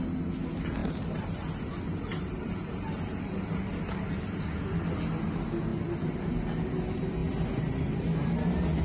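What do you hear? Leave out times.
Trolza-5275.06 Optima trolleybus heard from inside the passenger cabin: a steady low rumble of rolling along the street.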